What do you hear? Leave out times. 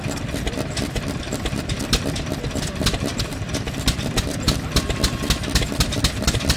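A 1954 AKITU Type 2MB single-cylinder oil and diesel-fuel stationary engine running steadily.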